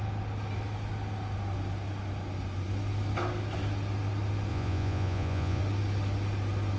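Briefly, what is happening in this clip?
Komatsu PC200 hydraulic excavator's diesel engine running with a steady low drone while it works, with a few sharp clanks over it, about five in half a minute.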